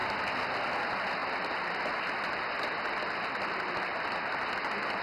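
Large concert-hall audience applauding, a dense, even clapping that holds steady throughout.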